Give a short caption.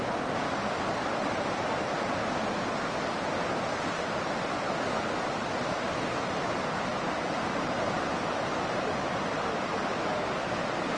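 Whitewater of a river standing wave rushing steadily, fast water churning over a raised underwater structure that builds the surfable wave.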